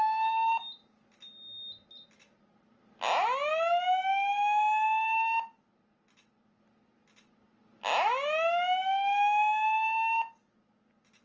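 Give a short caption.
Fire alarm voice-evacuation speaker-strobe sounding the slow-whoop tone of the old Simplex evacuation message.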